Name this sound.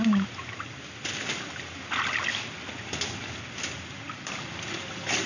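water splashing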